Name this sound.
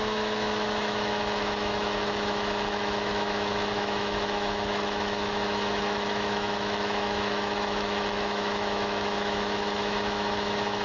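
paramotor engine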